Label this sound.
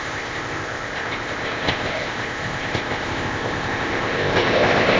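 train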